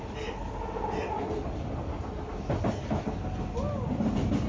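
SMRT Siemens C651 train running, heard from inside the carriage: a steady rumble of wheels on rail that grows slightly louder, with a couple of clacks about three seconds in.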